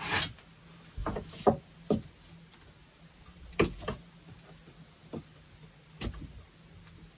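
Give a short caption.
Irregular light knocks and taps on wooden wall studs as an electrical wire is pushed and fed through a drilled hole around a corner.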